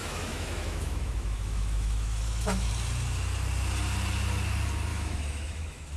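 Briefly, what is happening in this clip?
Water tanker trucks and cars of a convoy driving past close by, their engines running with a heavy low rumble.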